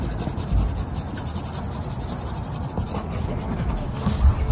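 White oil pastel rubbing on brown paper grocery-bag paper in short, irregular strokes, faint.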